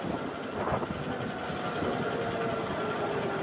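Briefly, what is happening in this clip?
Mahindra tractor's diesel engine running while driven along the road, its pitch slowly rising and falling as the engine speed changes.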